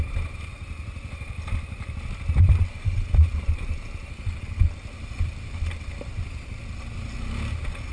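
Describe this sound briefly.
BMW R1200GS boxer-twin engine running at low trail speed, with frequent thumps and knocks as the bike jolts over a rough, rocky dirt track.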